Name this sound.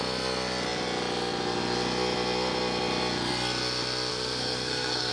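dirt bike engine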